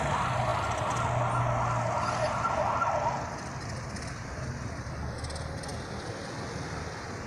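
Vehicle engine and road noise with a steady low hum, as heard from inside a car. A louder rushing noise sits over it for the first three seconds or so, then stops.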